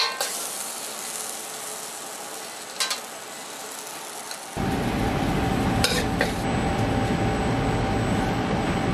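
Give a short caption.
Fried lagman noodles sizzling in a hot wok as they are stirred and tossed with a steel ladle, with sharp clinks and scrapes of the ladle against the wok.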